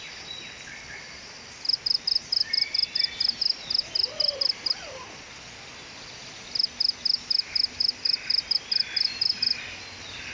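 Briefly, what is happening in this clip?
Animal calls in tropical forest.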